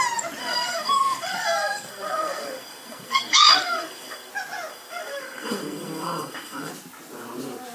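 A litter of four-week-old Giant Schnauzer puppies squealing and whining, many short high-pitched calls overlapping. One loud, sharp yelp falls in pitch about three and a half seconds in, and lower calls follow in the second half.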